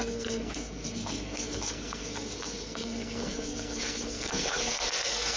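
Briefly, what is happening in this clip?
A toothbrush scrubbing corrosion off a battery terminal post: a scratchy rubbing with scattered small clicks.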